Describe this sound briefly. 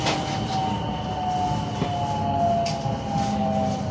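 Electric train heard from inside the carriage: its traction motors whine in several tones that fall slowly in pitch as it slows into a station, over a steady rumble of wheels on rails.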